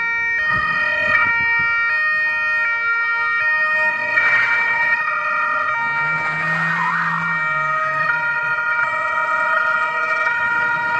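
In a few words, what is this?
police siren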